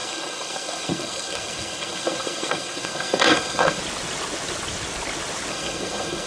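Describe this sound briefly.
Steady trickle and splash of a small waterfall running into a garden pond.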